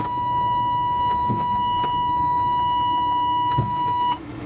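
Steady single-pitch warning tone from a Scania truck's advanced emergency braking system, sounding in the cab over engine and road noise while the truck closes on the car ahead and brakes. It cuts off suddenly about four seconds in, and the vehicle noise drops after it.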